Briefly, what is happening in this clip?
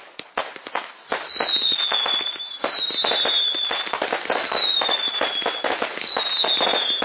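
Fireworks crackling and popping in dense bursts.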